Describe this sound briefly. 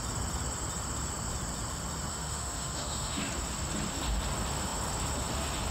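Steady, faint chorus of insects chirring in the grass.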